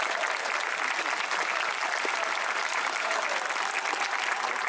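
Stadium crowd applauding, a steady dense clapping.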